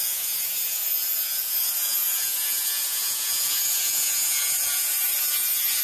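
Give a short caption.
Grinder working on steel.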